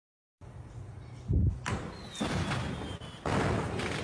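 A heavy thud about one and a half seconds in, then a single sharp crack, followed by a faint falling whistle and a steady noisy rush toward the end.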